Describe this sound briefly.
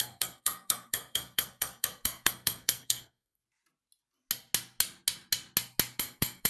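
Ostrich egg shell tapped with a kitchen knife to crack it open: a few scattered light knocks.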